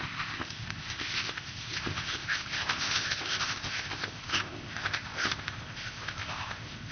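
Puppies moving about on their bedding: a scatter of small scratches, taps and rustles over a steady low hum.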